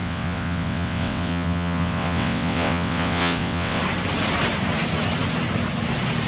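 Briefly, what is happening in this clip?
Scattered short, high-pitched macaque squeals, some sliding sharply down in pitch, over a steady low hum.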